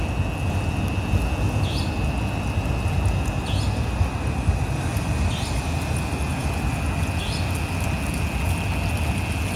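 Steady outdoor background rumble with a constant thin high whine, and a short high chirp repeating about every two seconds.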